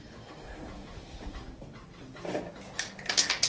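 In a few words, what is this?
spray can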